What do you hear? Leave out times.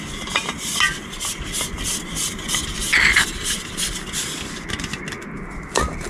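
Irregular sharp clicks and knocks, scattered through with soft rustling, like objects being handled and set down.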